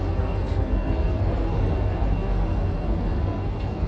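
Steady low rumble of road traffic, with a faint high-pitched whine held throughout.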